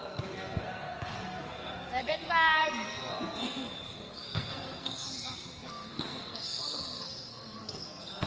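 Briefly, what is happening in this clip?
A basketball bouncing on an indoor court floor a few times, with players' shouts and calls in a large gym.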